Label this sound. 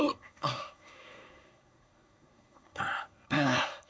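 cough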